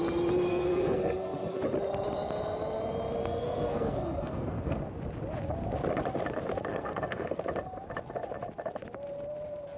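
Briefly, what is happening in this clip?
Homemade electric bike's brushless motor, driven by a Hobbywing Platinum 200A speed controller, whining as the bike is ridden.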